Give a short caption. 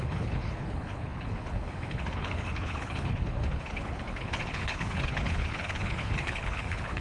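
Outdoor city ambience: a continuous, uneven low rumble typical of wind on the microphone and road traffic.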